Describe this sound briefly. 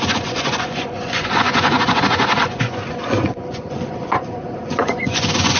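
Soapy sponge scrubbed rapidly back and forth over a fencing mask's fabric strap laid flat on a benchtop.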